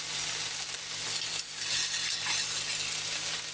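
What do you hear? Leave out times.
Sliced zucchini and onion sautéing in olive oil in a frying pan on a gas burner: a steady high sizzle with small pops.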